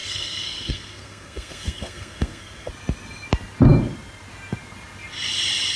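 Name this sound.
breathing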